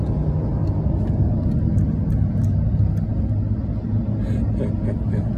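Open-sided safari vehicle driving along, its motor and tyres making a steady low rumble.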